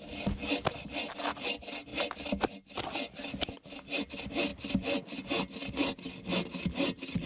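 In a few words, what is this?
hand saw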